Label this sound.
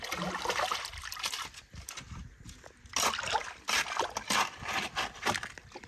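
water splashing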